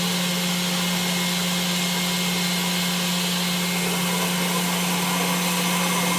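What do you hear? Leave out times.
Steady hum and rushing water of a running 3-inch Grundfos 1 hp submersible well pump on a test rig, with its discharge ball valve slowly being closed to raise head pressure.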